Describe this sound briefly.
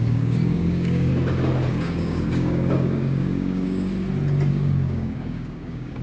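A motor or engine running steadily with a low hum whose pitch shifts up and down, with faint scrubbing and handling noises from a soapy sponge on an air-conditioner unit.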